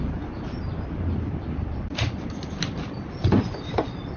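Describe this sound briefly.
Scattered knocks and clicks of wooden highchair parts and metal fittings being handled and fitted together.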